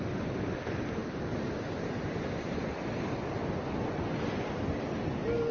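Ocean surf washing steadily. Near the end a short call holds one pitch, then slides upward.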